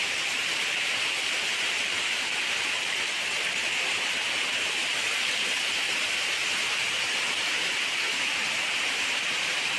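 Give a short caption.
Heavy rain pouring onto standing flood water.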